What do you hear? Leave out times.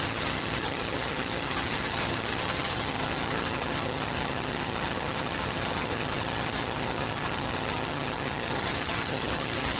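Briggs & Stratton V-twin lawn tractor engine running steadily while spray is worked around the intake to test for a vacuum leak.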